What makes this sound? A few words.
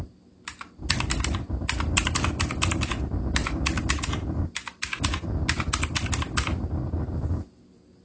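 calculator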